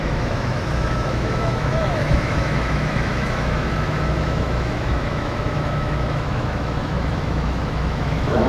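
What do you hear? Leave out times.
Busy outdoor ambience: scattered background voices over a steady low rumble, with no single loud event.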